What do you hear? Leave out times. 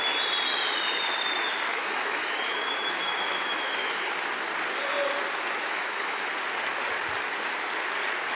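A large audience applauding steadily in a standing ovation.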